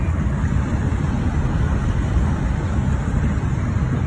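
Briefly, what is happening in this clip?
Steady low rumble of city traffic, even throughout with no separate events standing out.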